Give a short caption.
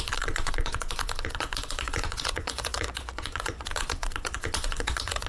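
Typing test on a Keychron K10 Pro mechanical keyboard fitted with Gateron switches: a fast, continuous run of keystrokes, including the spacebar on its re-lubed, Holee-modded stabilizer.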